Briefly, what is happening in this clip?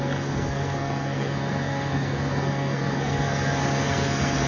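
Table saw running with a steady motor hum while its circular blade rips through a long wooden slab.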